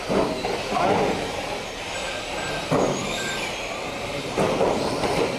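Small electric RC touring cars with Mini bodies racing on a carpet track: a high motor whine that rises and falls as the cars speed up and slow down, over a steady hiss of tyres on the carpet, with a few short knocks.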